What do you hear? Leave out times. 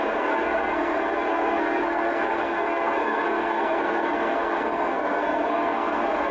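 A large cab tractor's engine running with a steady, unchanging drone.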